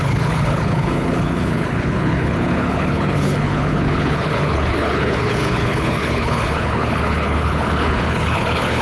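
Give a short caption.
Road traffic passing at night: cars, trucks and motorcycles, with continuous engine and tyre noise.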